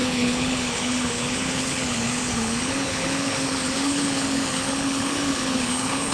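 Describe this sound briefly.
Allis-Chalmers Light Super Stock pulling tractor's turbocharged engine running at full throttle under the load of the sled.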